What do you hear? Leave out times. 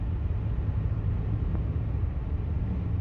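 Steady low rumble of a car at highway speed on a wet road, heard from inside the cabin: tyre and road noise.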